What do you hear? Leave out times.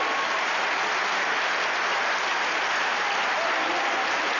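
A large theatre audience giving a standing ovation: dense, steady applause throughout.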